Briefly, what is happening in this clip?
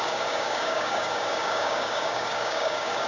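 Vertical milling machine running a steady straight cut.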